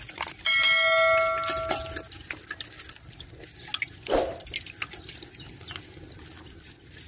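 A metal bowl is struck once about half a second in and rings clearly, fading over about a second and a half. A dull thump follows a few seconds later, with faint wet noises of mud being scooped by hand and bowl.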